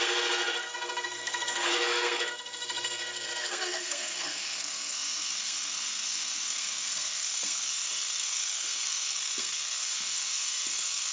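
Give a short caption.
Milling machine's slitting saw cutting a slot in a metal workpiece.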